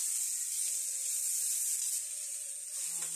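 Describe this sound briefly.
Vegetables and rice sizzling in a hot iron kadai while a metal spoon stirs and scrapes, with short clicks of the spoon against the pan.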